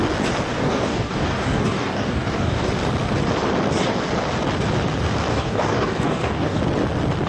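Heavy wind buffeting on a phone microphone while riding a two-wheeler at speed, a loud steady rush of noise with no clear engine note.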